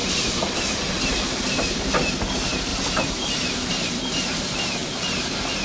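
Old American-built sugar-mill steam locomotive No. 1518 working slowly past, its exhaust chuffing in a regular beat over a steady hiss of steam, with short squeaks from the running gear about twice a second.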